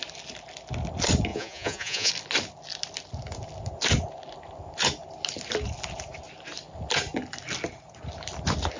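Hands squeezing and stretching glossy slime in a glass dish: sticky squelching and crackling with several sharp pops spread through it.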